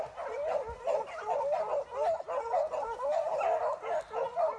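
Beagles baying in the brush, many short overlapping calls one after another without a break.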